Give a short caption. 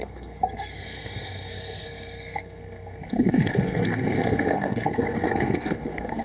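Scuba diver's regulator breathing underwater.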